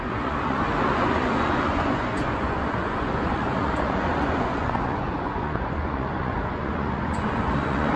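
Steady background rumble and hiss, like distant traffic, swelling slightly about half a second in.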